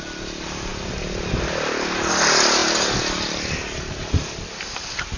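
A vehicle driving past, its engine and road noise swelling to a peak about halfway through and then fading away. A few soft knocks follow near the end.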